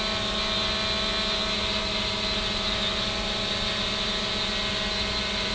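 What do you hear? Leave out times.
3DR Iris+ quadcopter's electric motors and propellers droning steadily in flight, heard through the onboard camera's microphone.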